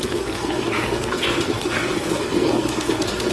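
Thick tomato chicken stew simmering in a pot, bubbling steadily with small pops.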